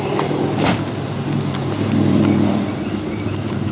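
Steady low mechanical hum, like a motor running, that swells a little about two seconds in, with a light knock a little under a second in while the camera is being moved.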